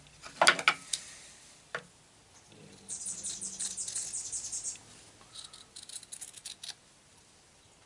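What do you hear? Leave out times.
Scissors and fabric being handled on a wooden worktable.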